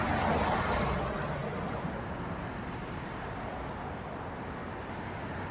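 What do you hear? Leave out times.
Road traffic passing through a city intersection: cars and a city bus driving by, engines rumbling low and tyre noise swelling.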